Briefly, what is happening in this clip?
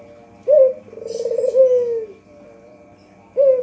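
White puter (domestic ringneck dove) cooing over and over.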